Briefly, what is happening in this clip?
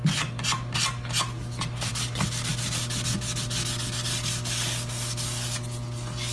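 Fine sandpaper rubbed by hand over the varnished wooden hull of a boat half model, a light sanding between coats of varnish.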